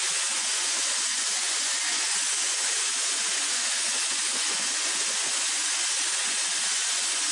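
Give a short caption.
Sheep-shearing handpiece on a jointed overhead drive rod, running steadily as it cuts through the fleece: an unbroken high whir.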